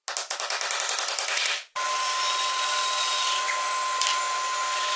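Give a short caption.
Homemade band saw cutting a small tube-shaped workpiece.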